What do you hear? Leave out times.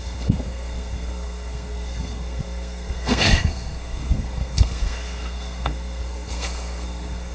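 Steady electrical hum from a live microphone.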